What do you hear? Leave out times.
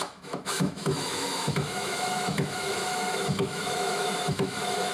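Cordless drill running against a plywood panel: a few short bursts.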